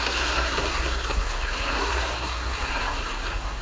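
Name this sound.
water lapping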